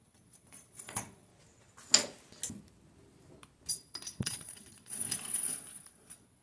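Scattered small clicks and knocks of hand tools and a clamp being handled on a wooden workbench, with a few metallic clinks in the middle.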